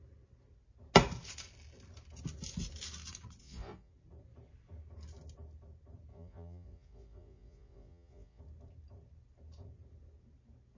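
Kitchen clatter: a sharp knock about a second in, then a few seconds of clinking and rattling of dishes or utensils with smaller knocks, dying down to faint occasional clicks over a low hum.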